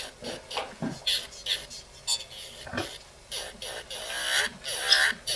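Electric nail file with a sanding band buffing a plastic nail tip in short, irregular raspy scrapes, about two or three a second, as the band touches and lifts off the nail to sand away the excess plastic where the tip blends into the natural nail.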